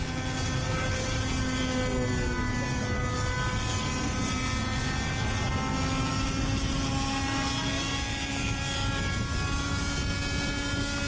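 Raptor RC helicopter's nitro glow engine and rotors running in flight, a steady whine with small shifts in pitch. The engine is still set very rich.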